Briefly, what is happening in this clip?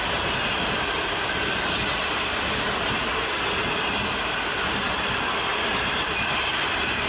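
Passenger train of green, yellow-striped coaches running past at close range, its wheels on the rails making a dense, steady rushing noise.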